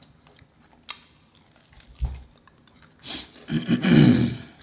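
Close-miked eating of a fried chicken leg: a sharp mouth click about a second in and a soft low thump a second later, then, from about three seconds in, a drawn-out low vocal sound of someone chewing with food in the mouth.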